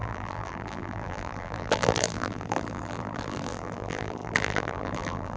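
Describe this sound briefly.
A few short clicks and knocks from a plastic hand-pump pressure sprayer being handled.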